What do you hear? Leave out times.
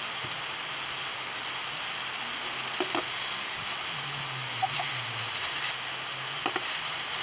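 Thin plastic-gloved hands squeezing and rubbing wet hair dye through hair: a steady crackling, squelching rustle, with a few sharp clicks.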